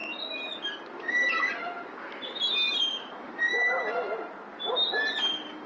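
Metal playground glider swing squeaking at its pivots, a cluster of high squeals about every second and a quarter as it swings back and forth.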